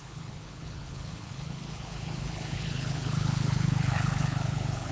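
Engine of a passing motor vehicle: a steady low hum that swells to its loudest around four seconds in, then eases off.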